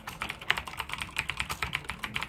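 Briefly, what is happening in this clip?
Fast typing on a Dolch PAC keyboard with clicky Cherry MX vintage blue switches.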